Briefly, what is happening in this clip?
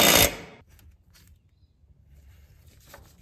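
Bench grinder running with a steady whine and hum as a mower blade is ground against the wheel.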